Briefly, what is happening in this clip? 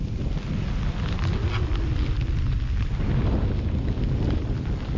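Strong storm wind buffeting the microphone in a continuous low rumble, with scattered sharp taps of rain and spray.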